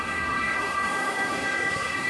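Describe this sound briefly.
Renault Master ambulance's siren sounding in steady alternating two-tone steps as it passes.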